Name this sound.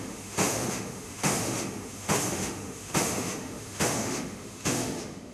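pile driver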